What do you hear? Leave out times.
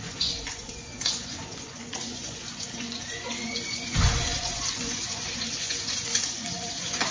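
Bacon sizzling in a frying pan, a steady hiss with scattered small pops.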